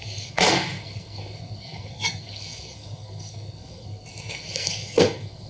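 Chef's knife working on a round fish on a cutting board: two sharp knocks, one under half a second in and a louder one about four and a half seconds in, with faint scraping of the blade between them.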